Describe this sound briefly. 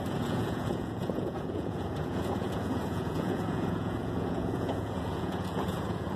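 Small vehicle engine running steadily while driving over a rough gravel road, with scattered rattles and wind noise on the microphone.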